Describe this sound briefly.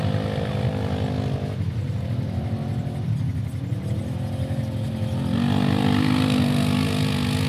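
Side-by-side UTV engines revving up and down over and over as the machines spin and slide through mud.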